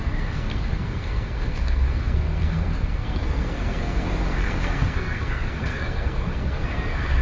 Zhongshan Park, Luodong Township - in the Park
in the Park, Hot weather, Traffic Sound
Luodong Township, Yilan County, Taiwan, 27 July 2014